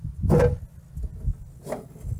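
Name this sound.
panel cover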